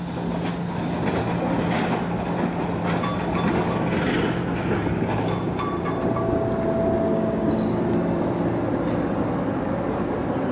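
SEPTA Kawasaki K-car light-rail trolley rolling slowly on curved streetcar track, its motors humming steadily, with a few knocks from the wheels over the rails in the first half. The wheels squeal high on the curve about two-thirds of the way through.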